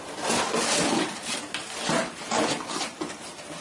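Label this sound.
cardboard box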